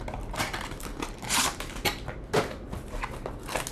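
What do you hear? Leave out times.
Foil trading-card pack wrappers and clear plastic card wrap crinkling and tearing as packs are handled and opened by hand, in irregular sharp crackles.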